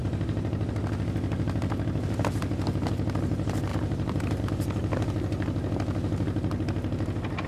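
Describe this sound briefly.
Motorboat engine running steadily with a fast, even throb, as armoured patrol boats come in, with faint clicks and clatter over it.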